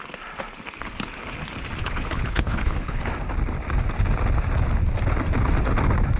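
Mountain bike riding fast down dirt-and-stone singletrack: tyres crunching over the ground with many small clicks and rattles from the bike, and wind buffeting the microphone as a low rumble. It grows louder over the first two or three seconds as speed builds, then holds steady.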